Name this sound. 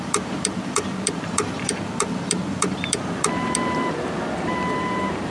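turn signal flasher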